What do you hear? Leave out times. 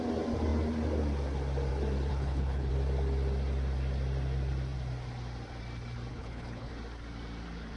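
Outboard motor pushing a small skiff at speed: a steady engine hum over a hiss of wind and rushing water.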